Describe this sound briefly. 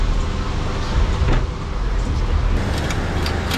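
A car's steady low rumble, with scattered light clicks and knocks over it.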